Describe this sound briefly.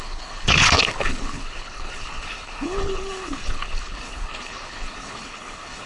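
Flowing river water heard with the camera under the surface: a muffled, churning gurgle.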